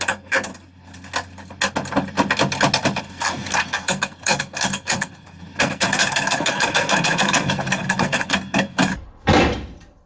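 Rusty steel front wing of a Mk2 Ford Escort being torn off by hand: rapid crackling and cracking of rotten sheet metal and spot welds giving way, several cracks a second, with one louder crack about nine seconds in.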